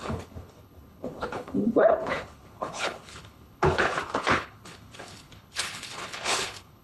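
Cardboard scarf box and its paper wrapping being handled and opened: intermittent rustling and scraping as the lid comes off and the paper is pulled out. A brief rising vocal sound about one and a half seconds in.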